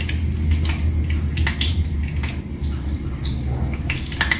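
A breaded chicken breast piece frying in hot oil in a skillet: scattered small pops and crackles over a low steady hum.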